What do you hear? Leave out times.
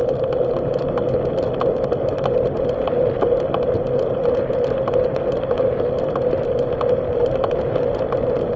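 A bicycle rolling along a paved path, heard through a bike-mounted camera: a steady hum over running noise.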